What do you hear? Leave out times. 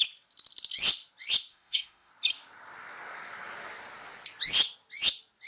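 A small songbird singing loud, high, rapid trilled phrases that dip and rise, over and over, broken up by quick sharp single chip notes and a few short pauses.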